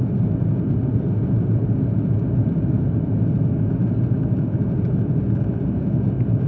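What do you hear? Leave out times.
Steady low rumble of an Airbus A330-200 heard from inside the passenger cabin: engine and airflow noise, unchanging in level.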